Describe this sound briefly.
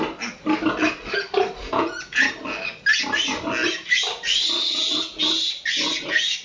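Piglets squealing shrilly and over and over, high-pitched distress squeals as they are caught and held up by the hind legs for injections.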